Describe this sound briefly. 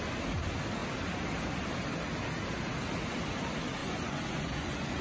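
Steady rush of Burney Falls, a 150-foot waterfall, pouring into its plunge pool.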